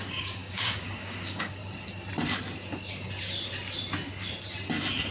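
Kitchen knife slicing a boiled sausage into rounds on a wooden cutting board. About five faint, sharp taps of the blade meeting the board, the loudest about half a second in, with soft rasping of the cut between them.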